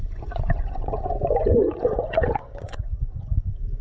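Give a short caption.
Muffled underwater gurgling and bubbling of spring water, heard with the microphone underwater.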